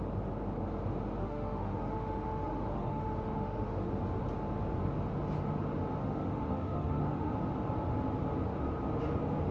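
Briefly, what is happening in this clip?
MTR M-Train subway car running, heard from inside the carriage.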